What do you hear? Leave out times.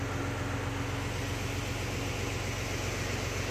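River ferry's engine running with a steady low drone.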